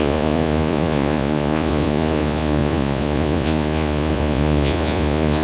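Steady machinery noise with a constant low hum, like equipment running on a workshop floor, with a few faint clicks about one and a half and four and a half seconds in.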